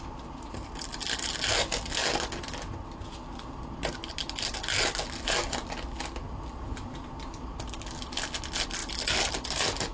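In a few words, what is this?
card pack wrapper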